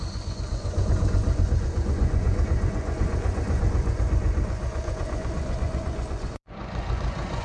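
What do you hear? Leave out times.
Vladimirets T-25 tractor's two-cylinder air-cooled diesel running under load with an even, fast low pulse while pulling a seed drill, with a few faint knocks from the drill.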